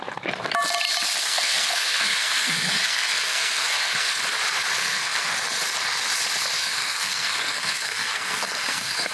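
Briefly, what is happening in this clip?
Mussels sizzling in a hot black iron frying pan over a wood fire.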